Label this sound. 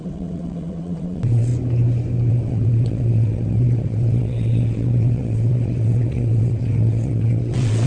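cat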